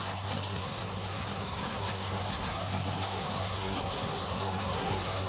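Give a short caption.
Kubota DC70 Plus rice combine harvester running steadily under load as it cuts and threshes.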